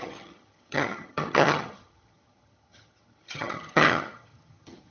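Chef's knife cutting through a lime and knocking on a plastic cutting board, then the knife being set down on the board: a few separate knocks and scrapes.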